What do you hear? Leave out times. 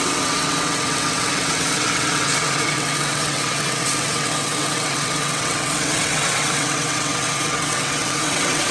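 iRobot Roomba s9+ robot vacuum running: a steady whir of its suction motor and brushes.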